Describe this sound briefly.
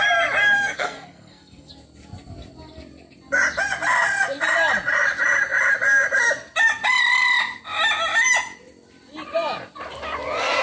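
Kukuak balenggek roosters, a native West Sumatran breed known for its multi-tiered crow, crowing one after another. About six long crows, each broken into several stepped tiers, with short pauses between them.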